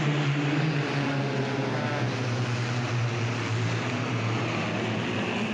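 A formation of single-engine propeller airplanes droning overhead, the pitch of the engines and propellers falling slowly as they pass.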